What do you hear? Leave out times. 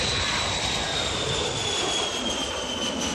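B-52H Stratofortress's eight TF33 turbofan jet engines at takeoff power as the bomber climbs out just after liftoff. A dense jet noise carries a high whine that slowly falls in pitch as the aircraft passes, and the whole sound gradually fades.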